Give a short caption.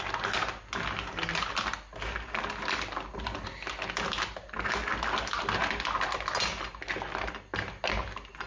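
Mussel shells clattering together in a cooking pot.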